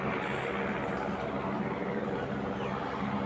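Helicopter flying overhead at a distance: a steady drone of rotor and engine with a low hum.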